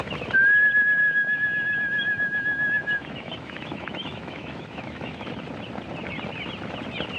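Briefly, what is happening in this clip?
A large flock of ducklings peeping constantly as they crowd around feed tubs.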